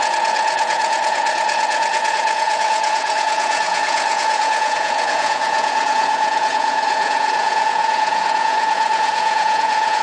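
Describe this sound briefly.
Animal-feed pellet mill running steadily while it presses out pellets: a continuous mechanical whir with a steady high whine.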